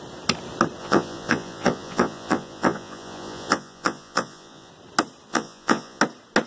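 Small hammer tapping nails into the corner of a wooden beehive frame, about three sharp wooden knocks half a second in three runs (eight, then three, then five) with short pauses between.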